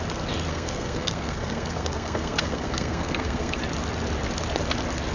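Burning rubble and brush crackling, with scattered sharp pops and snaps, over a steady low rumble.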